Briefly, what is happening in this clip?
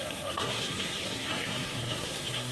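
Teochew spring rolls of shrimp paste in tofu skin deep-frying in a wok of hot oil: a steady bubbling sizzle. A metal ladle clinks against the wok a handful of times as it stirs.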